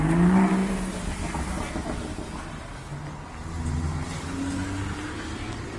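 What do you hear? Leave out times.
Street traffic on a wet road: a vehicle engine accelerating.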